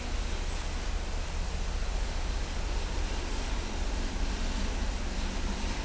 Krusvari, Chorwacja - forest works at a waterfall site
recorded at one of the waterfalls on the seven waterfalls trail near Buzet. chainsaw and lumberjack conversations (roland r-07)
Istarska županija, Hrvatska, 7 September 2021